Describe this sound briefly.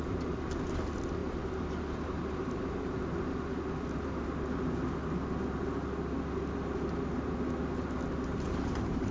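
Toyota AE111 Corolla Levin's engine and road noise heard from inside the cabin.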